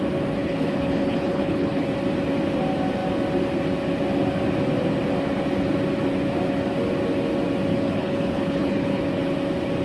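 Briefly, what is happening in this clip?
Steady machine hum with a constant droning tone, unchanging throughout.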